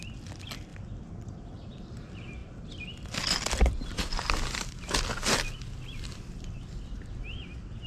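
Small birds chirping faintly and intermittently, with several bursts of rustling and crunching about three to five and a half seconds in as dirt and debris are handled or stepped on.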